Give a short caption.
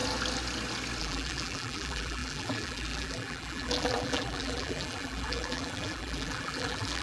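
Kitchen faucet running into a stainless steel sink while something is rinsed under the stream, with a few light knocks.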